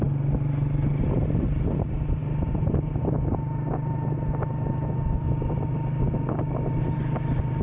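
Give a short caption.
Small motorcycle engine running at a steady cruising speed, heard from the rider's seat, with frequent knocks and rattles from the bumpy road.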